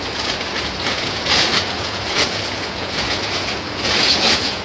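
Plastic delivery bag and wrapping crinkling and rustling as they are torn open and handled, with louder crackles about one and a half seconds in and again near the end.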